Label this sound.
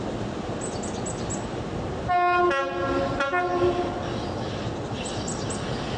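train horn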